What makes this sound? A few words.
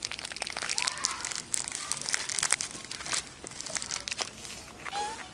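monkey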